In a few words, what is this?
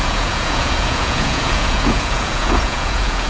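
diesel train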